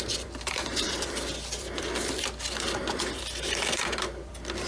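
Patterned cardstock being folded up along its score lines by hand: faint crinkling and rustling of paper with a few light taps, the sharpest about four seconds in.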